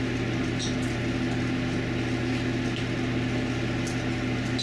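Steady low electrical hum of room background, with a few faint, short clicks as wire leads with alligator clips are handled.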